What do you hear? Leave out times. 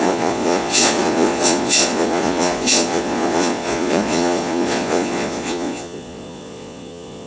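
Beko Excellence WMB81445L front-loading washing machine tumbling a wet load of laundry in its drum on a 40°C cotton wash, with several sharp clicks over the steady tumbling noise.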